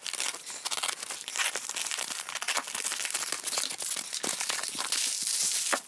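Packing tape being slit and torn off a cardboard box and its flaps pulled open: an irregular run of crinkling, tearing and scraping cardboard.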